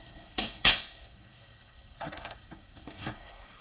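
A few light metal knocks and clicks as the brass Trangia alcohol burner and its cap are handled after its flame is put out. The loudest pair comes a little under a second in, with fainter clicks around three seconds.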